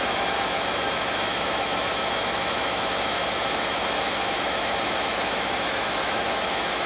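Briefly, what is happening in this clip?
Large all-terrain mobile crane's diesel engine running steadily, a constant whirring hum.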